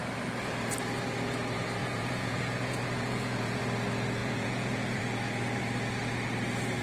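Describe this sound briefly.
Steady drone of heavy construction machinery engines.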